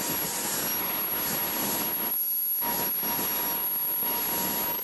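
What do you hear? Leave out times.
Kingtech K80E model-aircraft turbojet running on its first run.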